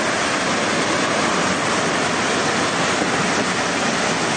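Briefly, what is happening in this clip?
Waterfall and the rocky cascade below it: a loud, steady rush of falling water.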